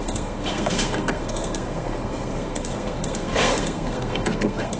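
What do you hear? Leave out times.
Scattered clicks of a computer mouse and keyboard, a few at a time.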